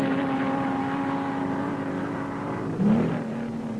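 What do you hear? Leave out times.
1950s sports racing car engines at full throttle as cars pass one after another. Each engine note sags slowly in pitch.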